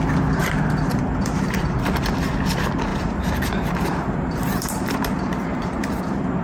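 Australian polymer banknotes and clear plastic binder envelopes handled at a desk: faint rustling and a few light clicks over a low steady hum.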